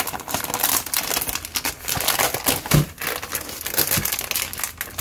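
Clear plastic packaging sleeve crinkling as it is handled and peeled back from a sticker book, with one sharp knock about halfway through.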